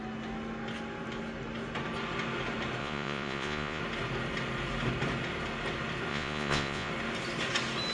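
Office multifunction copier running a full-colour copy job: a steady mechanical hum with a low tone that starts as the job begins, and several clicks and knocks from the machine as it works.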